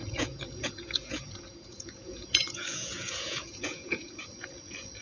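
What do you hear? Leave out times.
Person chewing a meal of spiced fried chips, fried chicken and lettuce salad close to the microphone: faint, irregular crunching and biting clicks.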